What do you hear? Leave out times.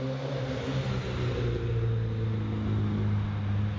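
A string of sports and tuned cars accelerating past one after another, each engine note revving up and falling away, echoing off the concrete underpass.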